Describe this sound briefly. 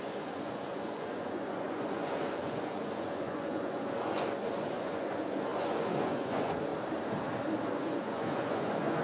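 Electrolux Bolido bagged cylinder vacuum cleaner motor spinning up on its soft start.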